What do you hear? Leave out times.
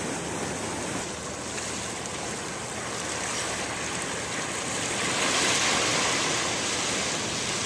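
Atlantic surf washing in over the shallows at the water's edge.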